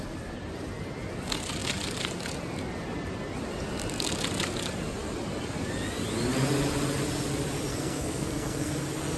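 Gannet Pro waterproof quadcopter drone spinning its motors up about two-thirds of the way in and lifting off from the water, then hovering with a steady buzzing hum. Before it starts, there is only a steady wash of background noise.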